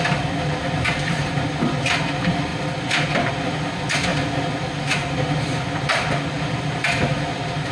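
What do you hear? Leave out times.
Miele PT 5136 tumble dryer running mid-cycle: a steady hum from the motor and turning drum.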